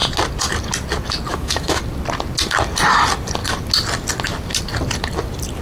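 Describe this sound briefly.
Crisp crunching and chewing of raw unripe green mango.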